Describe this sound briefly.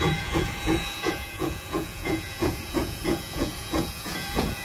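Jeddo Coal Co. #85 saddle-tank steam locomotive working slowly on the move, its exhaust chuffing with steam hissing.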